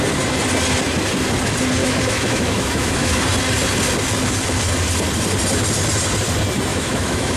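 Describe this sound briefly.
Norfolk Southern coal train's steel-wheeled hopper cars rolling past close by: a steady, loud rumble and rattle of wheels on the rails, with a steady low tone running underneath.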